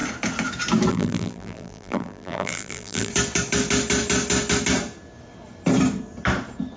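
Potato chunks tipped from a stainless steel mixing bowl into an air fryer roasting basket, the metal bowl clattering against it. Midway, the bowl is rapped about a dozen times in quick succession, ringing, to knock the last pieces out, followed by a single sharp knock.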